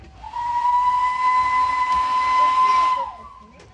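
Steam locomotive's whistle blown once for about three seconds: a loud steady high tone with a hiss of steam, starting low and weak, then dipping in pitch as it cuts off.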